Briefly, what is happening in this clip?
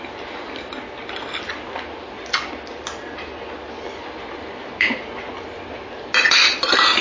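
Fork and spoon clinking and scraping against a plate and bowl during a meal: irregular sharp clicks, some in quick clusters, with short pauses between them.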